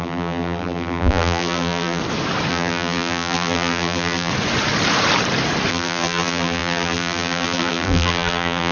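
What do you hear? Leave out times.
Ocean surf washing steadily.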